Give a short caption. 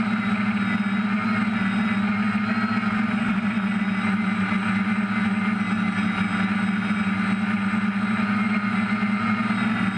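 DJI F550 hexacopter's motors and propellers running in flight, heard from the craft itself.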